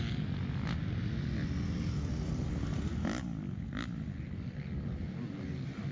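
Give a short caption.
Motocross dirt bikes' four-stroke engines running and revving on the track, their pitch rising and falling as the riders work the throttle.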